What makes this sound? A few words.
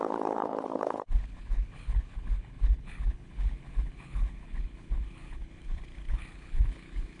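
footsteps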